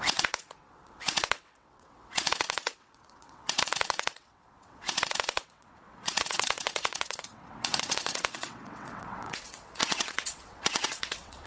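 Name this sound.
airsoft gun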